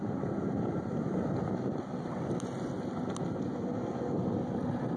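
Wind buffeting the microphone over the distant running of a 2005 Sea-Doo RXT jet ski at speed.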